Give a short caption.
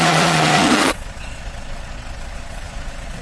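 Mahindra MM540 DP jeep's diesel engine revving hard with its pitch rising as it climbs a steep off-road bank.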